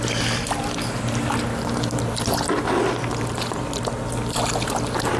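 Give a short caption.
Water sloshing and trickling as alligators move through a shallow pool, with a few small clicks and splashes.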